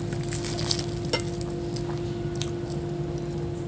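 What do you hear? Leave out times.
Close-miked chewing and wet mouth sounds of luchi (puffed fried bread) with chickpea daal being eaten by hand, with soft squishes as fingers tear the bread and scoop the daal.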